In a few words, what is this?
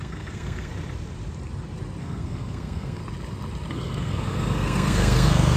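road traffic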